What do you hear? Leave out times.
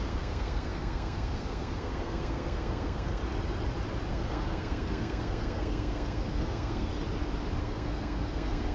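Steady outdoor city background: a low rumble of distant road traffic.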